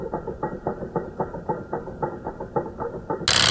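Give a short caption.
A small hot-air Stirling engine running.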